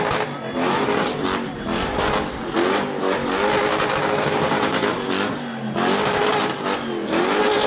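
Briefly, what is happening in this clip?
A rear-wheel-drive car doing burnouts and donuts: the engine is revved hard again and again, its pitch rising and falling, over the hiss and squeal of spinning tyres.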